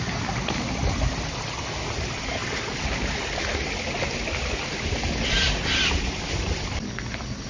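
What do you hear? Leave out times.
Footsteps on a dirt forest trail with a stream trickling alongside.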